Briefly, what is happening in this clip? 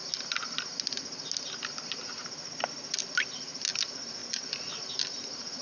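Sharp, irregular clicks of pearls knocking against each other and against the mussel shell as they are picked out of a giant freshwater mussel, over a steady high-pitched insect drone.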